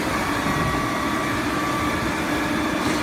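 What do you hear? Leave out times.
Doosan forklift running with a steady whine.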